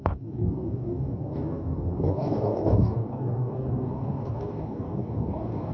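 Steady low rumble of a passing vehicle, with a single sharp click just after the start; it swells slightly a little past one and a half seconds in.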